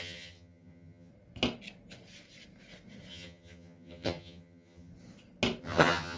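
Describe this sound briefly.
A small hand trowel scooping potting soil out of a plastic bucket and tipping it into plastic flower pots: irregular scrapes, taps on the plastic rims and the rustle of loose soil pouring, with a few sharp knocks.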